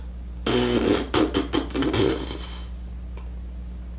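A man breathing out heavily and making wordless thinking sounds under his breath while trying to remember something, with a few sharp mouth clicks. A steady low electrical hum runs underneath.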